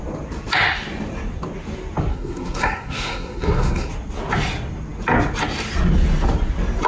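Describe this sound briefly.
Small kitchen knife cutting up a tomato over a wooden cutting board.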